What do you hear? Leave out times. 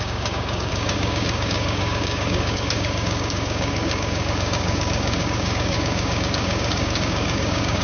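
Al-Ghazi diesel tractor engine running at a steady speed, turning a PTO shaft that belt-drives a tube well pump, with fast light ticks over the engine's even hum.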